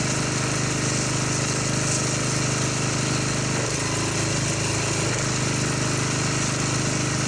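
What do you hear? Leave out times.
Pressure washer driving an MTM foam cannon that sprays thick car-wash foam. A few light clicks.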